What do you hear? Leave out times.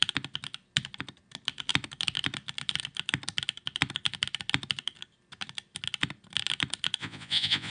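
Steady fast typing on a Savage65 custom mechanical keyboard fitted with lubed linear Cream-paca switches (Cream stems in Alpaca housings), an FR4 plate and GMK keycaps: a dense stream of keystrokes broken by a few brief pauses.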